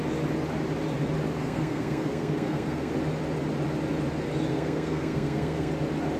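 Electric fan running steadily: a constant whir with a low hum under it.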